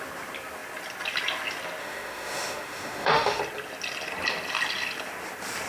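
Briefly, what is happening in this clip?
Water poured from a plastic measuring jug into a stainless steel pot of chicken in sauce, splashing into the liquid.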